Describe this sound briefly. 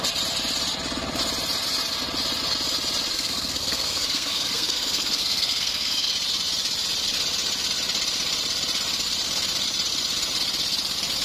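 Homemade engine-driven circular sawmill running steadily, its large blade ripping a teak slab lengthwise with a continuous high-pitched cutting noise over the engine.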